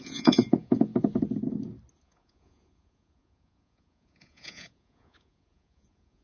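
A hand patting and pressing a lump of wet clay on a wooden board: a quick run of soft slaps for about two seconds. A brief light clatter follows about four and a half seconds in.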